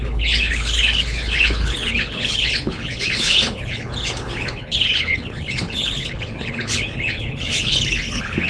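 Budgerigar chick begging for food while being hand-fed from a syringe: rapid, repeated squawking cheeps with short breaks, kept up throughout.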